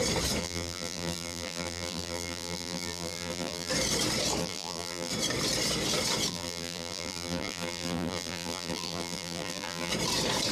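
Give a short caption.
Wire whisk beating a thin sauce in a stainless steel mixing bowl: a fast, continuous scraping and clinking of the metal wires against the bowl.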